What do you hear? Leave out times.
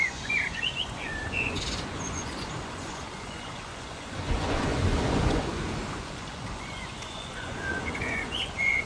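Birdsong.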